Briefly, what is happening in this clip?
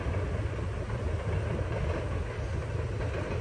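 Freight train of hopper cars rolling across a steel truss bridge: a steady rumble of wheels on rail and bridge deck.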